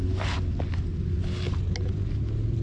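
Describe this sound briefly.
Calico cat purring steadily and deeply while being stroked close to the microphone, with a few light rustles and pats of the hand on its fur.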